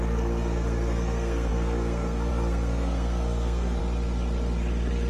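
Compact tractor's engine running at a steady, even speed while the tractor drives along, heard from the operator's seat.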